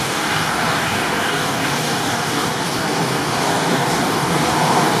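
Steady, even rushing background noise outdoors, like distant traffic or wind, slowly growing a little louder.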